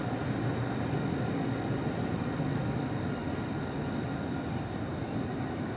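Steady low rumble of diesel freight locomotives in a rail yard, under a steady high-pitched drone of night insects.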